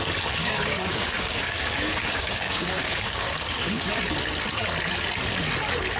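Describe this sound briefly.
Hot water pouring from a spout and splashing into a shallow bath, a steady trickling splash, with faint voices in the background.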